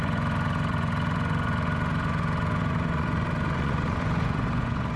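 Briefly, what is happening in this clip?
Single-cylinder diesel engine of a Kubota walking tractor chugging steadily while it pulls a trailer loaded with rice sacks across a field.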